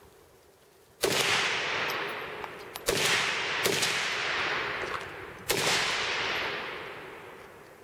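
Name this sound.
rifle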